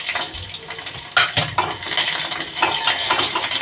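Whole garlic cloves sizzling in hot oil on a panch phoron tempering in a small steel pot, while a metal spoon stirs and clinks against the pot. A sharp clink about a second in is the loudest sound.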